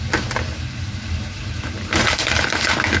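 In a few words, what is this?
plastic bag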